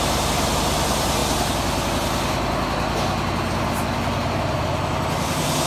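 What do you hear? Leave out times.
Mammut VM7 single-needle lockstitch quilting machine running.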